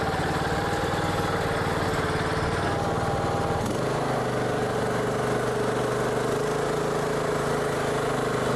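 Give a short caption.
Yardworks 439cc OHV lawn tractor engine, just started, running steadily without surging. The fault that made it surge and die was cured by clearing dirt from the carburetor and fitting a new fuel filter.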